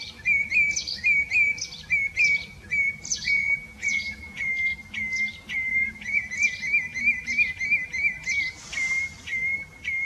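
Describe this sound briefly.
Wading birds calling.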